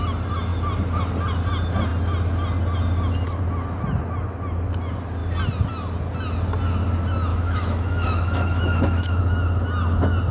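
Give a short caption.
Gulls calling in long runs of short, quick calls, over a steady low hum.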